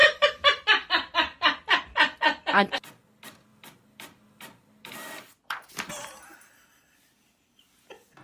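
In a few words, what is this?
laughter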